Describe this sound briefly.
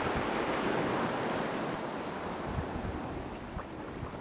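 Small waves washing at the water's edge.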